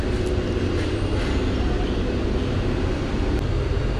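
Steady low-pitched background drone with no distinct events.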